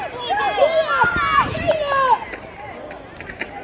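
Several high voices shouting at once, overlapping calls during play that are loudest for the first two seconds or so and then die down.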